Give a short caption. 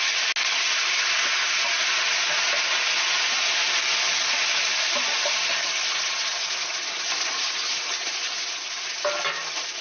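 Chopped onion and green chilli paste sizzling loudly as it hits hot mustard oil in a metal kadai.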